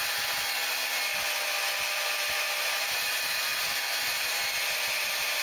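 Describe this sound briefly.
Cordless drill running steadily, spinning a Briggs & Stratton 5 hp engine valve that is held in a coarse Scotch-Brite pad, the motor's whine mixed with the scrubbing of the pad against the valve head. The pad is cleaning and polishing carbon and scoring off the valve.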